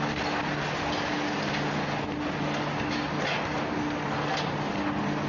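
Heavy diesel machinery running steadily, with short harsh crunching noises every second or so.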